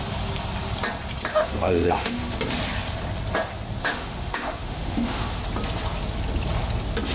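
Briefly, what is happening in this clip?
A metal ladle stirs and scrapes duck pieces around a wok, with irregular clacks and scrapes against the pan, while the thick soy-sauce gravy sizzles and bubbles as it reduces.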